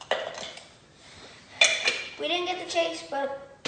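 A metal Funko Soda collectible can and its vinyl figure being handled: a short scrape near the start and a sharper clink a little before two seconds in.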